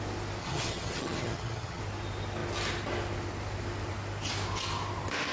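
Tableware being handled on a table: a few short knocks and clatters of dishes and a food container, with a longer, louder clatter near the end. A steady low hum runs underneath.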